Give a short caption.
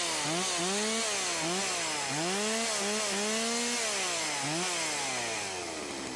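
Stihl 064 AV two-stroke chainsaw idling steadily.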